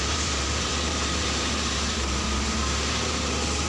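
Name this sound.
dump truck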